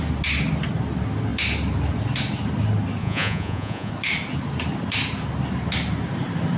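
Small grooming scissors snipping through the fur around a Shih Tzu's muzzle: about six sharp, crisp snips at uneven intervals, with a couple of fainter ones between them.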